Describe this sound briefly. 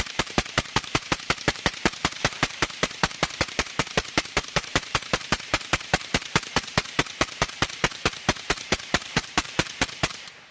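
Suppressed Arsenal SLR104UR 5.45x39mm short-barrelled rifle firing semi-automatic: one shot.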